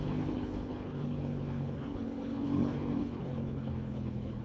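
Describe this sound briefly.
Aprilia Tuono 660's parallel-twin engine running under way.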